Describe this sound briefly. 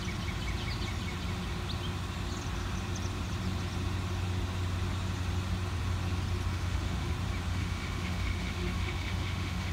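A steady low mechanical hum, like an engine idling.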